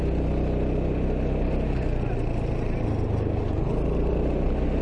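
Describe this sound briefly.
A SYM Maxsym 400 scooter's single-cylinder engine running at road speed under steady wind noise on the microphone.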